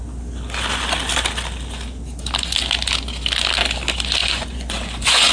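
Crinkly foil-plastic wrapper packet being crumpled and pulled open by hand: irregular crackling rustles, with the loudest burst about five seconds in.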